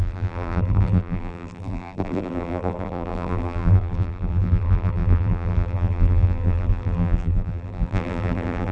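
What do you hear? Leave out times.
Mountain bike riding fast down a dirt trail, heard from a camera on the rider: wind rumbling on the microphone over tyre noise on dirt, with scattered knocks and rattles from bumps.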